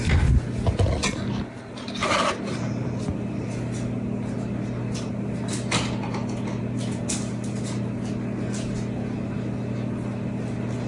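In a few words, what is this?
vacuum cleaner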